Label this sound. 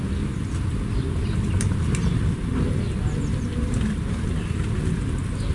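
birds pecking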